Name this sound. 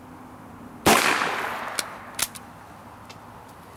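pistol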